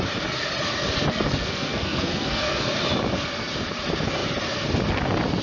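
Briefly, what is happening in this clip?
Electric freight locomotive and a long train of hopper wagons approaching and passing at speed close by.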